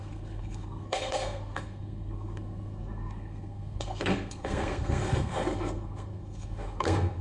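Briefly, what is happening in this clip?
Hard plastic toy fruit being handled and cut apart with a plastic toy knife.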